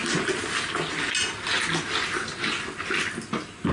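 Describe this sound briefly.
Someone biting and chewing a juicy slice of watermelon: a run of irregular wet, crisp crunches.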